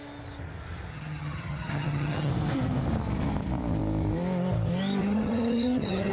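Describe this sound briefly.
Ford Fiesta R5 rally car's turbocharged 1.6-litre four-cylinder heard from inside the car.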